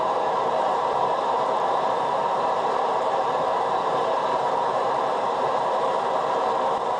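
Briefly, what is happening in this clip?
ACK Mini Turbo wok burner running: a loud, steady rushing noise that does not change.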